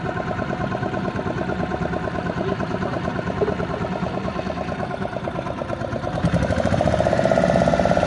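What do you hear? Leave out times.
Fishing boat's engine running steadily with a fast knocking pulse.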